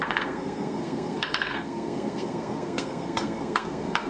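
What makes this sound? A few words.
hammer on anvil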